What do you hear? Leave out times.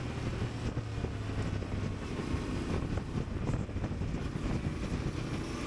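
Yamaha motorcycle engine heard from the rider's seat while riding a twisty road, its pitch rising and falling again and again as it accelerates out of and slows into bends, with steady wind noise over it.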